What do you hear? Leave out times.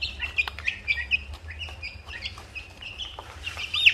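Young chickens and ducklings peeping and chirping without a break, many short high calls overlapping.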